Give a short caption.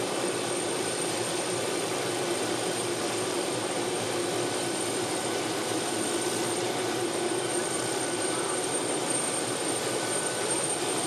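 Small turbine helicopter idling on the ground: a steady rush with a thin high-pitched turbine whine held constant throughout.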